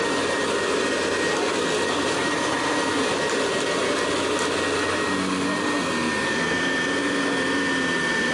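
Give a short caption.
Hoover Deluxe model 66 upright vacuum cleaner running steadily, its motor giving a constant high whine, with a lower tone underneath that wavers up and down as the cleaner is pushed back and forth.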